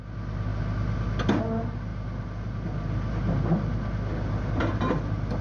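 Diesel engine of an old Hitachi UH09 hydraulic excavator idling steadily, with a few sharp metallic clanks over it, the loudest about a second in.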